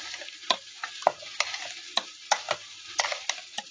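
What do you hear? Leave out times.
Metal ladle stirring thick buttermilk-and-rice porridge (maheri) in a metal pot.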